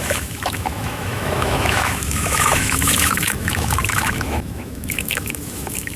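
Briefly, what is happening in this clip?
Hands sloshing through muddy water in a plastic tub while crumbling a soaked sand-cement chunk, wet grit trickling and splashing back into the water. Short sharp crackles and splashes come throughout.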